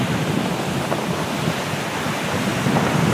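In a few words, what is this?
ocean waves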